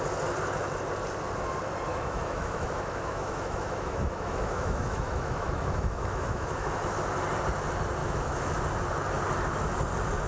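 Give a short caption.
Alsthom diesel-electric locomotive No. 4138, re-engined with an MTU diesel, pulling a passenger train away from the platform.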